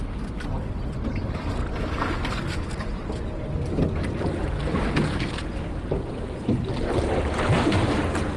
Taplow. Bridge over the Thames. - Taplow. Bridge over the Thames
Rowers on the River Thames passing under the railway bridge (The brick bridge was designed by Isambard Kingdom Brunel and is commonly referred to as 'The Sounding Arch' due to its' distinctive echo).